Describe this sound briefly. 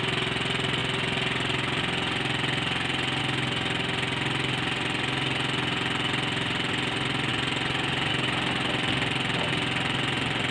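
Small boat outboard motor idling steadily just after a cold start.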